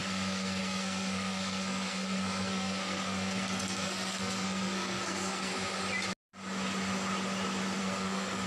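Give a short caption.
Potato sticks deep-frying in a kadhai of oil, a steady sizzle, under a constant low motor hum.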